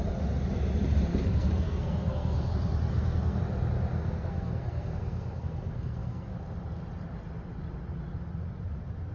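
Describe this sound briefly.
Diesel locomotive horn sounding for a grade crossing.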